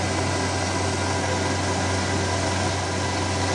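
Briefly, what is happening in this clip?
FANUC CNC milling machine running at low spindle speed.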